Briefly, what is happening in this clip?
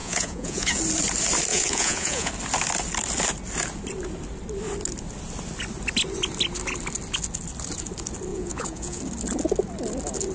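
Feral pigeons cooing in low, wavering calls, with scattered sharp taps throughout.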